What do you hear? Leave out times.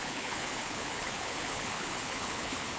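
Heavy rain pouring down with a steady, even hiss.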